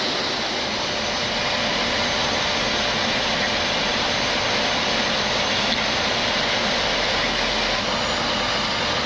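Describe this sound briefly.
Steady rushing noise of airflow and jet engines on an airliner flight deck in flight, even throughout with a faint steady hum under it.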